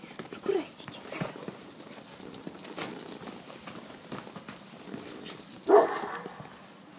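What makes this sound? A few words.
jingling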